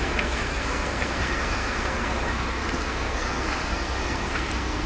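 Steady outdoor city street ambience: a deep, even rumble of traffic and wind, with no single sound standing out.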